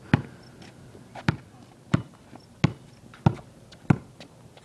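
Basketball being dribbled on a concrete driveway: a steady series of sharp bounces, about one every two-thirds of a second.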